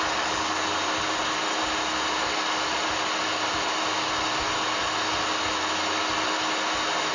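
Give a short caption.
Electric food processor running steadily at full speed, whipping garlic, oil and lemon juice into an emulsified toum garlic sauce.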